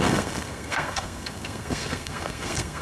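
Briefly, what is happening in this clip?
Small metal hardware being handled while bolts are fitted through a panel and lined up with 80-20 T-slot nuts: irregular clicks and taps.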